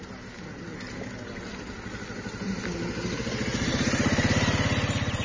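A motorcycle approaching and passing close by. Its engine gets steadily louder, peaks about four to five seconds in, then begins to fade.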